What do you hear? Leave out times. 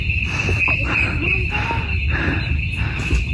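Steady high-pitched chirring of night insects in the forest, with a few soft knocks of footsteps on the dirt trail.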